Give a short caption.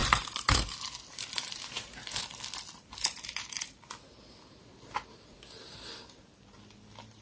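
Silicone mould being peeled off a cured resin casting: irregular tearing, crackling and rubbing sounds in bursts as the rubber comes away from the resin.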